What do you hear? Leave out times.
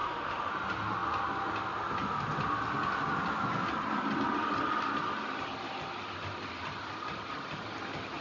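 H0-scale model train passing: a Roco SNCF BB 7200 model locomotive, fitted with a ZIMO sound decoder, hauling Talgo coaches.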